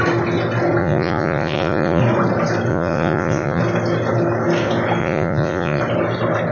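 Steady low hum with a hiss over it.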